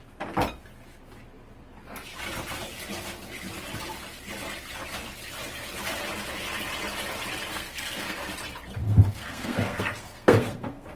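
Kitchen tap running into a stainless-steel sink as hands are washed under it, a steady rush lasting about seven seconds. Two knocks come just before the water starts, and a few thumps near the end.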